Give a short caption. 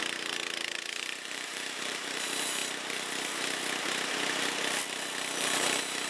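DR walk-behind string trimmer's 8.75-horsepower engine running hard with its 12-inch Beaver Blade chainsaw disc grinding into privet stems at ground level, a loud, continuous rasping that swells and dips as the blade bites. The blade sticks out only a little past the belt cover, so it struggles to cut all the way through the stems.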